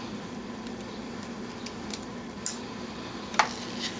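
Plastic wiring connectors being handled and pushed together, with small ticks and a sharper click about three and a half seconds in as the jumper plug latches into the crank position sensor connector. A faint steady low hum runs underneath.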